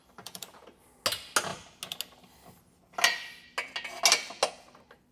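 Socket wrench ratcheting on a long extension as the 15 mm bolts holding a Tesla Model Y's rear crash bar are worked loose: sharp metal clicks coming in several short bursts.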